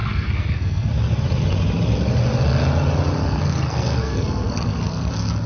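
Vintage car engine running, growing louder to about two and a half seconds in and then easing off a little.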